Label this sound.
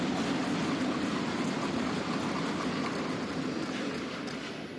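desk thumping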